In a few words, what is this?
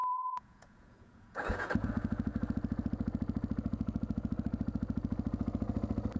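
motorcycle engine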